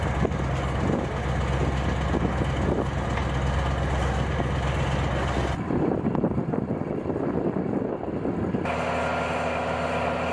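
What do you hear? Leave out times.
Diesel engines of tracked self-propelled howitzers running steadily with a deep hum, the sound changing with each cut.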